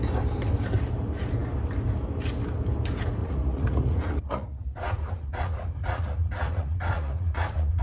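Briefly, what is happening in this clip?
A kitchen knife slicing radishes on a plastic cutting board.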